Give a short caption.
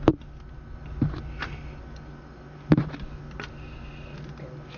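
Scattered metallic clicks and knocks of bolts and a bracket being handled and threaded by hand into a new water pump, over a steady low hum.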